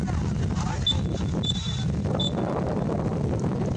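Referee's whistle blown three times, short toots about a second apart with the middle one a little longer, over a steady rumble of wind on the microphone.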